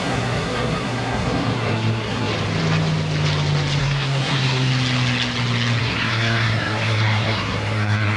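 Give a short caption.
A P-51D Mustang's Packard Merlin V-12 engine drones through a flypast.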